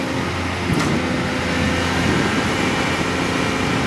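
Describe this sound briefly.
Hitachi Zaxis ZX470-3 high-reach demolition excavator's diesel engine running steadily.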